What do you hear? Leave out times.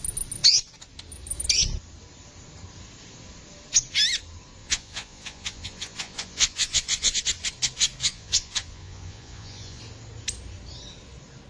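Male Van Hasselt's sunbird (kolibri ninja) singing.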